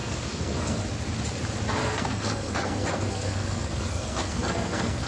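Chicken pieces and whole tomatoes sizzling in hot oil in a steel karahi, with a metal ladle clicking and scraping against the pan several times from about one and a half seconds in and again near the end.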